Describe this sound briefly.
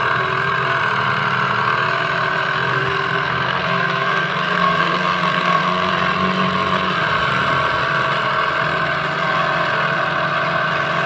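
Small homemade DC-motor saw running steadily while its thin blade cuts letter shapes out of a PVC plate.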